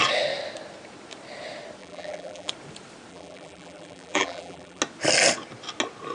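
Plastic Lego Technic pieces being handled and pressed together: soft rubbing, a few sharp clicks, and a brief louder rustle about five seconds in.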